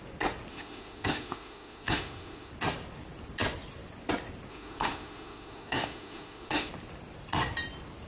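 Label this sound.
hoe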